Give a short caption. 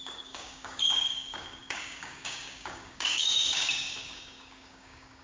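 Two table tennis rallies: the ball clicks sharply back and forth off the paddles and table in quick succession.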